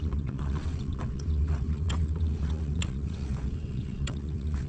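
Irregular sharp clicks and light taps from a kayak and its fishing tackle, about two a second, over a steady low rumble and a faint steady hum.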